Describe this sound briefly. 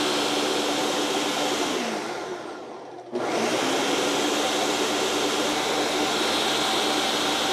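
Ninja Professional Plus BN801 blender's 1400-watt motor running its automatic Auto IQ smoothie program on frozen fruit and water.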